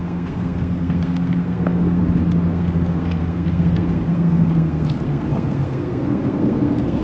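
Boat engine running with a steady low drone that grows slowly louder; one of its tones drops away about four and a half seconds in. Faint scattered ticks sit above it.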